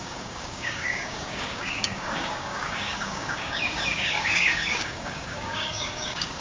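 Small birds chirping and twittering faintly, with a quick cluster of sharp clicks near the end.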